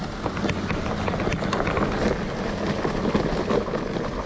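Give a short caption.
Mountain bike riding a rough forest dirt trail: wind noise buffeting the microphone over the rumble of the tyres, with frequent knocks and rattles from the bike.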